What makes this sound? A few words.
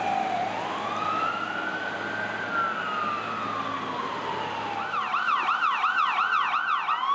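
fire truck siren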